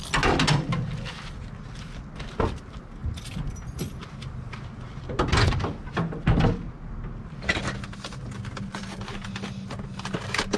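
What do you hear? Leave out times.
Van side door being unlocked and swung open: keys jangling, latch clicks and several metal clunks.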